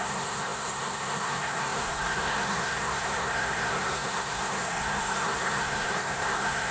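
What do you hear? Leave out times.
Wood lathe running steadily, spinning a wooden spindle blank, with a steady motor hum and hiss.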